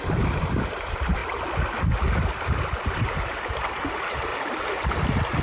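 Wind buffeting the microphone in irregular low rumbles, over a steady rush of creek water.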